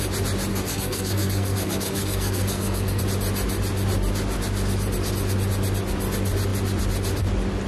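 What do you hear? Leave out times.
Coloured pencil scratching on paper in quick, steady shading strokes, over a steady low hum.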